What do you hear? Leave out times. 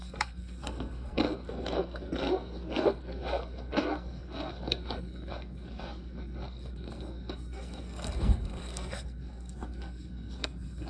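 Crisp crunching of powdery cornstarch chunks being bitten and chewed, in runs of short strokes.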